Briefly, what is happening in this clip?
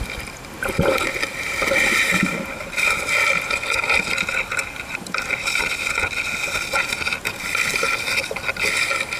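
Underwater sound from a submerged camera: water sloshing and gurgling in uneven surges.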